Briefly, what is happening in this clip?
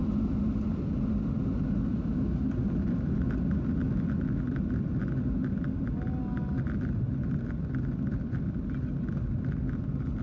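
Cabin noise of a Boeing 737 taxiing: a steady, even rumble of the jet engines and rolling landing gear heard through the fuselage.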